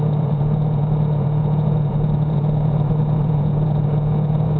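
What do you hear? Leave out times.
Motorcycle engine running at a steady cruise, heard over road and wind noise.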